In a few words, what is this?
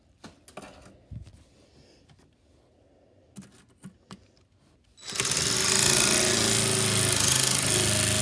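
power tool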